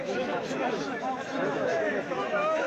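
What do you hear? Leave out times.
Many people talking over one another: a dense babble of crowd chatter that grows somewhat louder.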